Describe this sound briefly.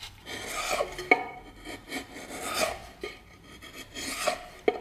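Hand chisel and knife shaving and scraping a beech handle blank held in a vise, in many short, irregular strokes.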